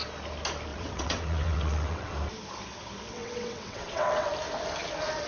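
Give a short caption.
Whole marinated chicken frying in oil in a metal wok on a high flame, sizzling.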